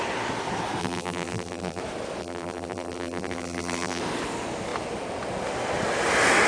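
Motorway traffic passing close at speed: a rushing swell of tyre and wind noise as a vehicle goes by at the start, fading to low road noise, then another car's noise building and passing near the end.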